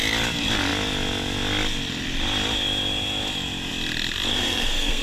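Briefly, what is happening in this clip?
Honda CRF250F dirt bike's single-cylinder four-stroke engine being ridden hard off-road, revs rising and falling over and over with the throttle, with clattering from the bike over rough ground.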